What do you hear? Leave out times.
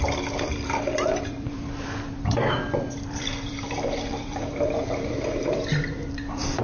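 Red wine being poured from a bottle into stemmed wine glasses, the liquid splashing and gurgling into the glass, with a few short knocks of glass on glass or on the table.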